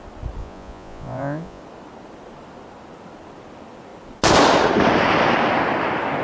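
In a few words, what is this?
rifle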